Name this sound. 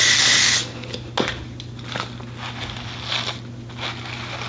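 hairspray can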